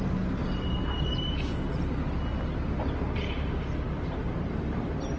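Steady low rumble of city background noise, with a thin high whistle-like tone lasting under a second about half a second in and a few faint short chirps.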